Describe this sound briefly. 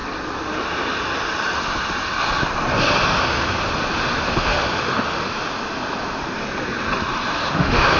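Rushing and splashing water around an inflatable tube sliding down a water-slide flume, close to the camera. It swells louder several times as the tube surges through the run and into the splash pool.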